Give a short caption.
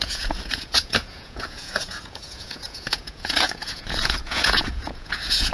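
Yu-Gi-Oh! trading cards being handled and flicked through one by one, with many small card clicks and slaps.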